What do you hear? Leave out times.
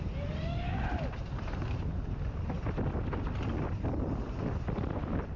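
Wind rushing over a chest-mounted action camera's microphone as a mountain bike descends a dirt trail at race speed, with the bike rattling over the ground.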